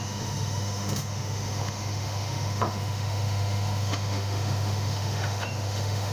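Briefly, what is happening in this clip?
Onion, tomato and spice masala sizzling and bubbling in hot oil in a pan while it is fried down, with a few light scrapes and knocks of a wooden spoon.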